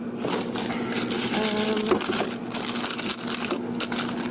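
Plastic-wrapped frozen food packages crinkling and rustling as they are handled and stacked onto a freezer shelf, with a sharp knock about two seconds in.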